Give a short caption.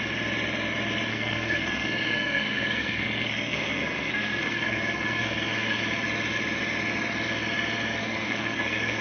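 Diesel engine of heavy road-building machinery running steadily: an even low hum with a steady high whine over it.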